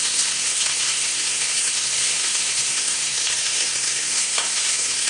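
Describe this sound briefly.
New York strip steaks and garlic searing in a hot cast iron skillet, a steady sizzle with a few faint clicks.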